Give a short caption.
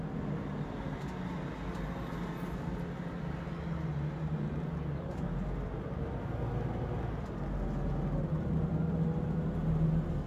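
Cabin sound aboard a Scania K280UB bus powered by compressed natural gas: the engine and road noise run steadily.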